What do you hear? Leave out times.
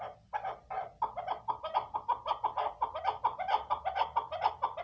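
Female chukar partridge calling.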